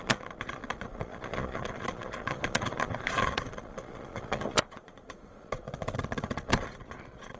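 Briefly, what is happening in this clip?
Plastic Rubik's Cube pieces clicking and rattling as they are pressed and slid back into a partly rebuilt older-model cube.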